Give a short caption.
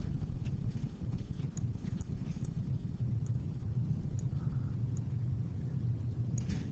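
Low, steady room rumble with a few faint, scattered clicks.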